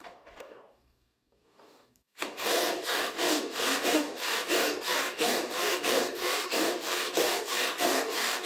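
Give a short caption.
A homemade Roubo frame saw ripping lengthwise through a board, resawing it into thinner stock.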